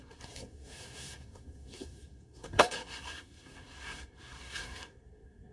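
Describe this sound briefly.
Sheets of old printed paper rustling and crinkling as a folded page is opened out and laid flat on a cutting mat.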